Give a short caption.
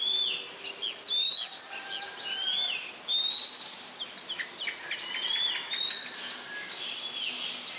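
Small birds calling.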